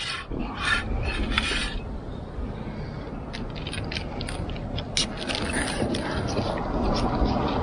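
Table knife cutting through a crispy pizza-pocket crust and scraping a metal camp plate in short strokes, over the rumble of a passing car that grows steadily louder.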